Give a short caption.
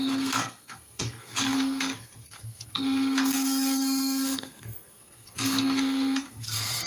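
DIY direct-to-garment printer built on an Epson 1500W, running a print. First come several short motor hums with clicks between them as the mechanism moves.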